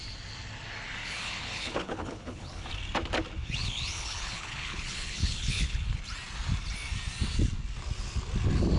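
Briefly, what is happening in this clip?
Electric 1/10-scale RC F1 cars running on a track.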